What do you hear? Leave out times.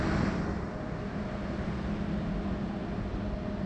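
Passenger train coaches rolling slowly past on track, a steady rumble with a low hum.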